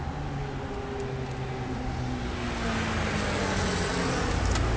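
Road traffic at a city street. A car engine hums low for the first couple of seconds, then the traffic noise swells as vehicles drive past. A few sharp clicks come near the end.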